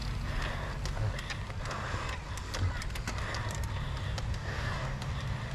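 Cyclocross bike ridden over rough ground, with rapid irregular clicks and rattles over a steady rumble of wind on the microphone.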